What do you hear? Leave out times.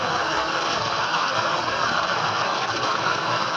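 Tubewell outlet pipe pouring a heavy stream of pumped groundwater into a concrete tank: a steady, unbroken gushing and splashing.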